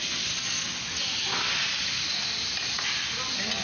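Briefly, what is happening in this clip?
Samgyeopsal pork belly sizzling on a tabletop Korean barbecue grill.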